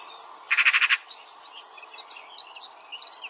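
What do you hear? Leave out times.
Birds chirping in the background.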